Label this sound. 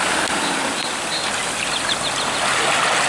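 waves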